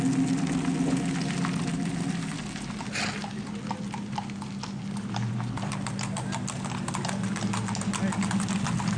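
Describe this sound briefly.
Hooves of a gaited Tennessee Walking Horse clip-clopping on a paved road in a rapid, even beat. A low, wavering hum runs underneath and rises and falls in pitch a few times.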